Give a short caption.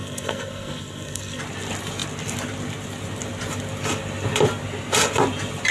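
Handling sounds of hands rolling besan-coated taro leaves on a steel plate.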